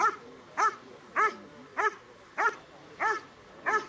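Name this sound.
dog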